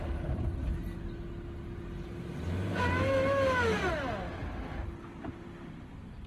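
Suzuki Jimny's four-cylinder petrol engine revving up and dropping back twice as the car claws up a steep muddy slope with its tyres slipping. The second rev, about three seconds in, is the loudest, and the engine is quieter by the end.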